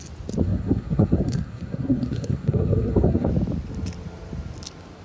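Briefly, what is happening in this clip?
Small metallic clicks and clinks of a lipless crankbait and its treble hooks as they are worked free of a hooked largemouth bass by hand, with rubbing and rustling from the handling.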